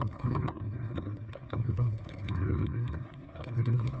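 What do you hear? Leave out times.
Single scull being rowed.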